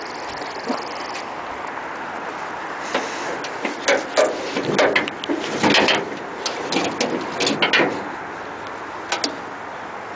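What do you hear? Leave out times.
Metal clunks and knocks of the truck's steel hood being unlatched and raised.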